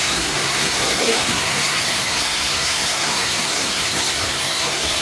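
Steady rushing hiss of a narrow waterfall's water falling down a rock face.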